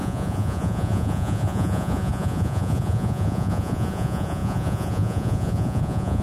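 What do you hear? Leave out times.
Boat's engine running steadily: a constant low hum that does not change, under an even rushing noise.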